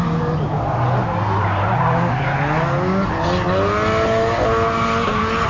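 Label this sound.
car engine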